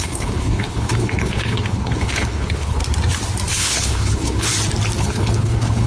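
Plastic zip-top bags crinkling and rustling in gloved hands, with many small scattered clicks and a couple of louder rustles about three and a half and four and a half seconds in.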